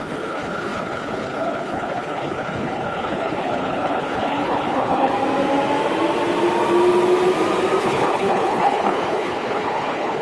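Seibu Railway electric commuter train moving along the station platform, its traction motors giving a whine that slowly rises in pitch as the train picks up speed, over the rumble of wheels on the rails. It is loudest about seven seconds in.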